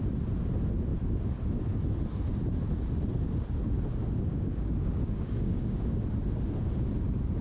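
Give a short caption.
Wind buffeting the microphone of a camera mounted outside a moving car, a steady, heavy rumble, with a fainter rush of tyres on wet road beneath it.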